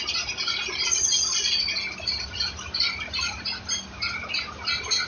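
Concrete mixer lift machine running as its hoist bucket is winched up the mast: a low engine rumble under quick, rhythmic high squeaks and rattles, about three a second.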